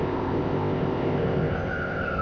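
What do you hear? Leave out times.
New York City subway train running, a loud steady rumble of wheels on rail.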